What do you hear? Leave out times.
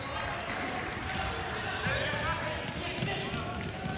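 Indoor soccer in a large hall with a hardwood floor: the ball is kicked and bounces on the wooden court, sneakers squeak in short bursts, and players call out, all with the echo of the hall.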